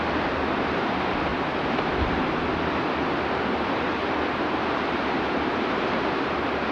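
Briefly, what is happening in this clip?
Steady rush of a stream cascading over rocks in a small waterfall.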